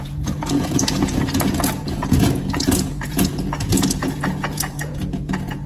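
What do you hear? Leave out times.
Liquid from a can of sweetcorn draining and pattering into a stainless-steel sink, the pressed-back metal lid clicking against the can, over a steady low hum.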